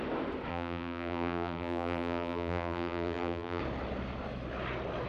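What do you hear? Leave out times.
A Gloster Gladiator biplane and a Westland Lysander fly past together, their Bristol Mercury nine-cylinder radial engines and propellers making a steady, rough drone.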